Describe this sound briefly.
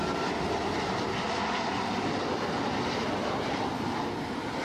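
Airbus A330 airliner's jet engines running loud and steady as it passes low on final approach with its landing gear down, a broad rumbling roar with a faint whine in it.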